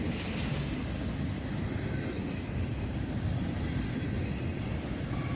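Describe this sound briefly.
Double-stack intermodal freight cars rolling past over a grade crossing: a steady rumble of steel wheels on rail with clickety-clack over the joints and a few sharp clanks from the couplings and well cars.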